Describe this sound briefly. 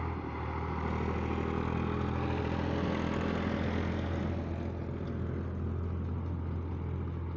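Ursus 3512 tractor's three-cylinder diesel running steadily under load, pulling a Claas Rollant 44S round baler that is working hay.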